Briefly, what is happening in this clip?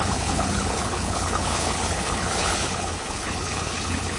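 Beef curry simmering in a stainless steel pot as it is stirred with a silicone spatula, over a steady low background hum.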